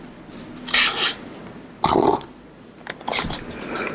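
Thread being pulled through the sewing holes of a hand-sewn sketchbook's paper signatures, with paper handling: a few short rubs with pauses between them.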